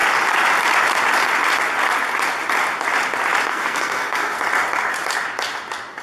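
Audience applauding, dense clapping that dies away over the last couple of seconds.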